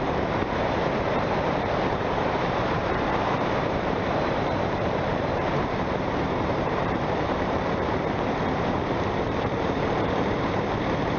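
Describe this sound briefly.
Piston engine and two-blade propeller of a small high-wing light aircraft in cruise flight: a steady drone with rushing air, heard from outside the cabin.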